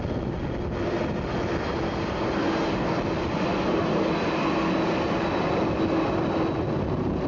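Boeing 747-400 airliner's four jet engines running at taxi power as the aircraft turns on the runway: a steady rushing noise with a low humming tone that comes and goes.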